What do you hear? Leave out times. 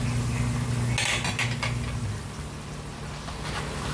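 A metal spoon clinking and scraping against a steel wok.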